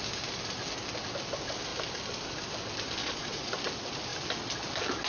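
Chopped onion and green chili peppers frying on a Blackstone flat-top griddle: a steady sizzling hiss with scattered crackles, a few sharper pops near the end.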